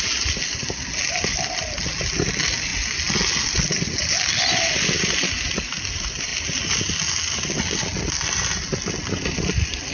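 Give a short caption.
Sausages sizzling on a gas grill, a steady crackling hiss of fat spitting on the hot grates.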